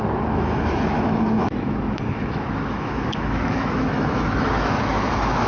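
Steady roadside traffic noise from passing cars and trucks, with a sharp click about one and a half seconds in.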